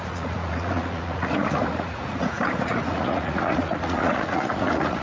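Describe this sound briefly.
Toyota 4Runner on rough ground: a steady low drone from the vehicle.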